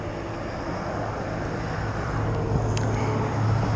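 A steady low engine hum that grows louder near the end, over an outdoor noise haze, with one light click about three seconds in.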